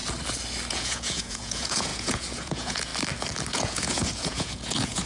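Tissue paper crinkling and tearing as it is picked and pulled open by hand, in irregular rustles with a few louder rips about halfway through and near the end.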